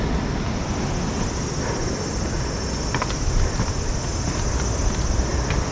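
A high-pitched, steady insect chorus, over wind rumbling on the microphone, with a few footstep clicks.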